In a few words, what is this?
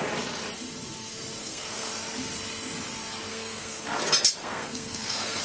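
gas torch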